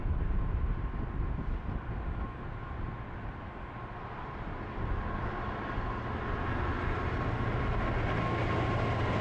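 The two-stroke V12 diesel of a GBRf Class 66 locomotive grows louder as it approaches and passes hauling a container freight train. Its steady low drone is strongest near the end. Earlier it is a general rail rumble that dips for a few seconds.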